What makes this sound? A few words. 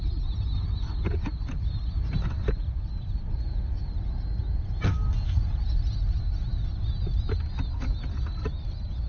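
air rifle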